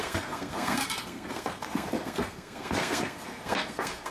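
Cardboard box being rummaged through and lifted out of a plastic laundry basket: rustling and scraping of cardboard and contents, with scattered light knocks and clatters as items shift.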